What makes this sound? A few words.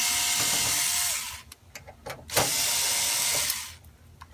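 screwdriver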